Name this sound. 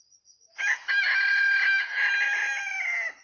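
rooster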